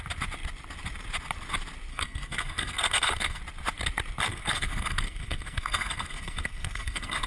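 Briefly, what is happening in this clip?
Mountain bike riding fast down a dirt singletrack: constant rattling and clattering of the bike over bumps and roots, with tyre noise and a low rumble of wind buffeting the camera microphone.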